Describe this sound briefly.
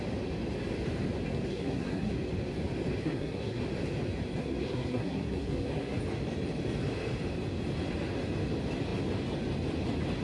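Empty coal hopper cars of a freight train rolling past, with a steady rumble and the clatter of wheels on the rails.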